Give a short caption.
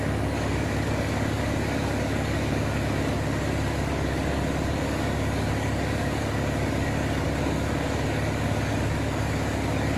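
Van's RV-7A light aircraft's piston engine and propeller droning steadily in flight, an even hum of several pitches with a hiss over it.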